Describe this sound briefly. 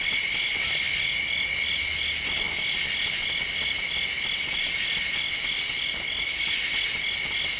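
Steady chorus of night-singing crickets and other insects: several high trills layered on one another, one of them pulsing in an even, regular beat. Faint low rumbles come in during the later part.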